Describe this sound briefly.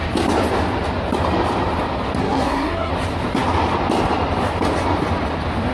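Tennis rally on a clay court.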